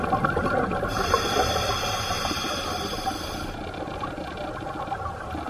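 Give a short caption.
Scuba diver breathing through an open-circuit regulator underwater.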